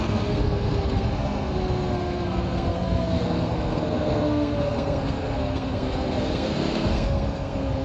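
Suzuki ATV engine running under way, its note sinking slowly and dropping again about seven seconds in, over a steady rush of wind noise.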